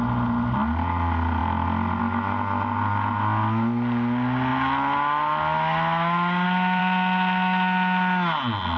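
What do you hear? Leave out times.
ASP 61 two-stroke glow engine on an RC model plane, heard close up from the airframe.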